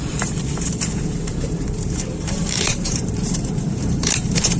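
Pruning shears snipping through thin roots of a weeping fig (Ficus benjamina). There are two sharp cuts about a second and a half apart, the first louder, with a couple of lighter clicks just after the second.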